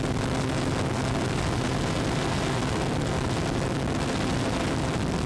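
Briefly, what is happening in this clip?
Electric motor and propeller of an FPV model plane, heard over the analog video link's audio channel under heavy static hiss.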